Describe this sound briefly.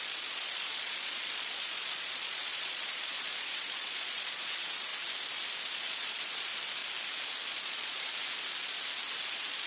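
Steady, even hiss like static, unchanging throughout, with no clicks or knocks from the jack standing out above it.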